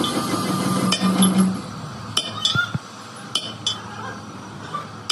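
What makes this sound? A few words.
machinery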